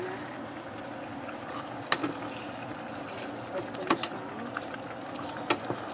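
Wooden spoon stirring simmering rice porridge in a stainless steel pot with a steady wet churning, and three sharp knocks of the spoon against the pot about one and a half, three and a half and five and a half seconds in.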